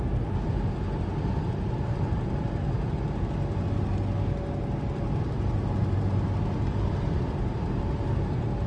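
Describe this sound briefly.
Highway cruising noise heard from inside the cab of a Ram 5500 diesel truck: a steady rumble of engine and tyres.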